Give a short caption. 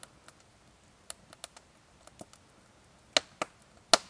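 Wood campfire crackling, with irregular sharp pops and snaps over a faint hiss.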